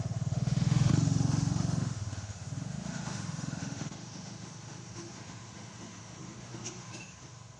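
A vehicle engine passing, growing louder to a peak about a second in, then fading away. Two short high squeaks follow in the second half.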